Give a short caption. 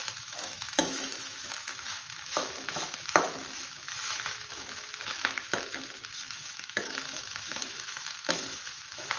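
Fried rice sizzling in a frying pan over a gas flame as a spatula stirs and turns it, with irregular scrapes and knocks of the spatula against the pan over the steady sizzle.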